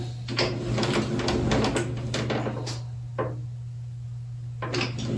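Hand-cranked slip roll being turned, its gears and rollers creaking and clicking as a strip of sheet steel is curled into a muffler shell. The cranking sounds pause from about three to five seconds in, then resume.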